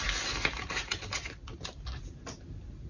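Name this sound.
paper money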